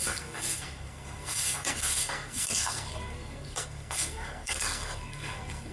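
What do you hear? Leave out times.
Steel spatula scraping and clinking against a steel kadai as thick mushroom gravy is stirred, a quick run of strokes. Later the strokes thin out to a few separate clinks of the spatula on the pan and a small steel bowl as the gravy is served.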